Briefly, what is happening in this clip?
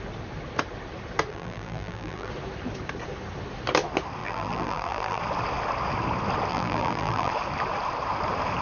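Steady rush of water and wind past a sailing yacht under way.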